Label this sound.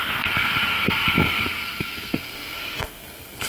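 page turning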